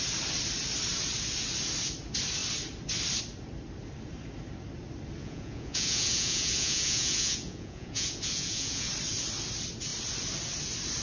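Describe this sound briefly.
Tuba TH101AG gravity-feed spray gun hissing with compressed air as it sprays clear coat, in repeated trigger pulls.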